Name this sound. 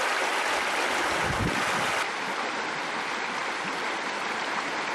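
river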